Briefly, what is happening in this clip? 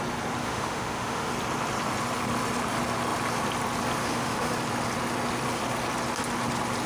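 Chicken pieces frying in oil and nihari masala in an open pan, with a steady sizzle.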